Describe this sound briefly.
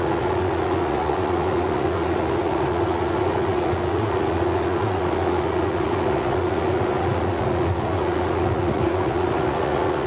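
Rome Metro Line C train running along the track at a steady speed: an even rumble with a constant hum.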